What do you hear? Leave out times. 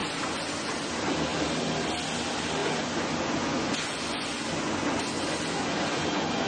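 Sawmill production line running: powered roller conveyors and chain transfers moving and turning wooden cants, a steady loud machinery noise with a low hum underneath.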